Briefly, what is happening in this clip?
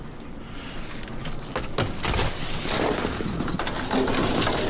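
Rummaging through debris in a steel dumpster.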